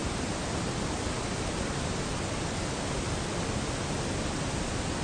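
Steady, even hiss with nothing else standing out.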